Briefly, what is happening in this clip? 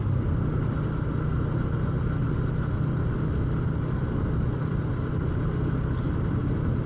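Yamaha Vixion motorcycle's single-cylinder four-stroke engine running steadily while riding at low speed, heard from on the bike.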